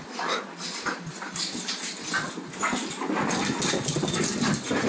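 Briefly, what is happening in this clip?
Two dogs play-fighting and chasing each other over furniture: dog whines and play noises over irregular scrabbling and thumping of paws.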